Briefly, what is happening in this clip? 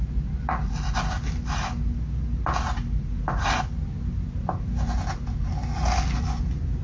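Chalk pencil writing on a chalkboard: faint, short scratchy strokes.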